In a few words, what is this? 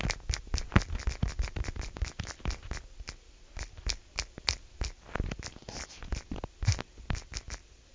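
touchscreen tapping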